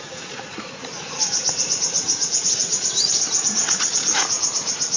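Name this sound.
insect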